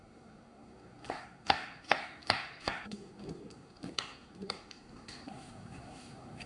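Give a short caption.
Glass kitchenware being handled, with runs of sharp clinks and knocks against glass mixing bowls.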